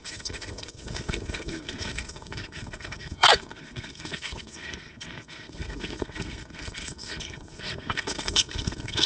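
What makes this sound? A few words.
paper towel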